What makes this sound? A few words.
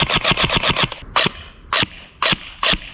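airsoft gun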